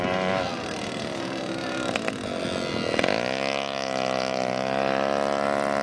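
Small two-stroke single-speed moped engines buzzing on a dirt race course. About two and a half seconds in, one engine revs up with a rising pitch and then holds a steady high buzz as it passes close by.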